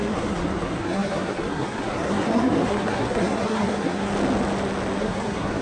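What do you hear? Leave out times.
Electric motor and propeller of a Multiplex FunCub RC plane in flight, heard from a camera on board: a steady hum at an even pitch over a broad rushing noise.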